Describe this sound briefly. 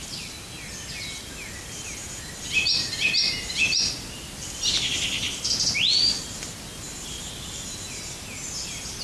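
Woodland songbirds singing.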